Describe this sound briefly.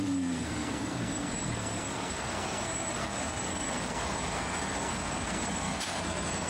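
Audi R8's 5.2-litre V10 running through a stainless-steel Supersprint exhaust on a chassis dynamometer.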